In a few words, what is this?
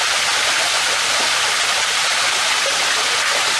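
waterfall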